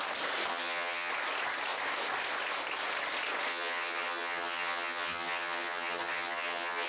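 Audience applauding, breaking out all at once and holding at a steady level: dense, continuous hand-clapping from a room full of people.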